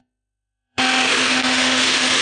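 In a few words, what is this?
tea harvester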